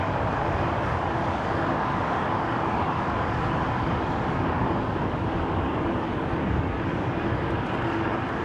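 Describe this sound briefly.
Jet airliner engines running at low thrust on the ground.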